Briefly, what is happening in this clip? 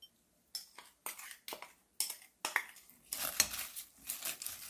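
Coleslaw being tossed with two wooden utensils in a large bowl: shredded cabbage, apple and corn mixed wet through mayonnaise dressing, with repeated knocks of wood on the bowl.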